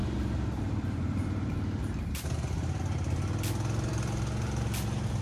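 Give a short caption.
ATV engine running at a steady pace on a muddy trail ride.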